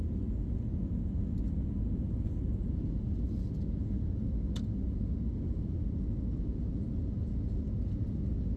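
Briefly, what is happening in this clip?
Airbus A321neo cabin noise heard from a window seat while the jet rolls along the ground: a steady, even low rumble, with a faint steady whine above it and a couple of light clicks.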